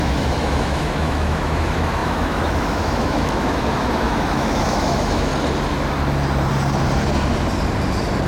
Fußgängerüberweg, Verkehr, Musik, Straßenbahn, Menschen, Urban